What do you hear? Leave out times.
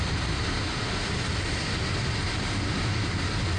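Steady, low engine rumble with a rushing hiss over it, unchanging throughout.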